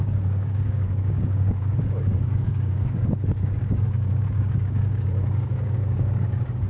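Drag-race pickup truck's engine idling steadily at the start line, a low, even note.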